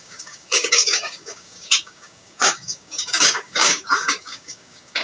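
Hands handling a plastic toy container and its packaging: irregular clicks and crinkles, the sharpest about half a second in, near the middle and around three and a half seconds in.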